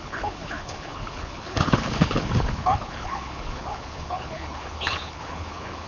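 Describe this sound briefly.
Agility dog running through fabric tunnels, making two spells of dull, uneven thumping.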